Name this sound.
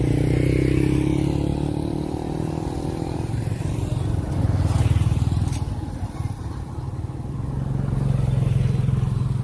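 traffic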